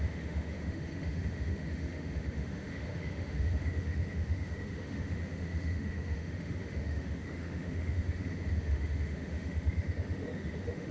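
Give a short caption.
Passenger train running along the track, heard from inside the carriage.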